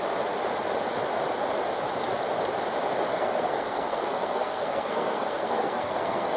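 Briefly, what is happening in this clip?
Mountain stream rushing steadily over rocks and shallow riffles.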